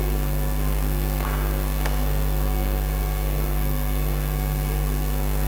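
Steady low electrical mains hum.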